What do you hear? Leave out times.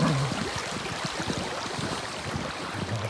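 Shallow creek running, with wind on the microphone and footsteps crunching in snow.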